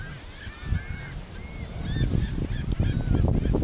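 Geese honking in a quick series of short calls, with a low rumbling noise growing louder in the second half.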